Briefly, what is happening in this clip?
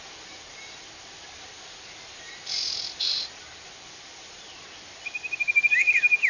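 Sirtu songbird calling.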